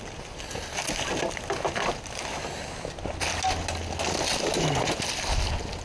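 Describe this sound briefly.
Irregular footsteps crunching through dry fallen leaves and twigs, with scattered sharp cracks and rustles.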